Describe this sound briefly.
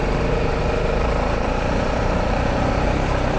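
Motorcycle engine running steadily while riding, with a low rumble.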